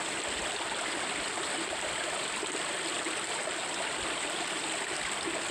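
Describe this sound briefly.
Middle fork of the Coquille River flowing: a steady, unbroken rush of running water.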